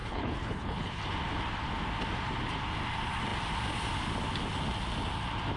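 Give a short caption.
Steady wind rush buffeting a GoPro's microphone on a bicycle at race speed, heavy and even throughout, with a thin steady whine running through it.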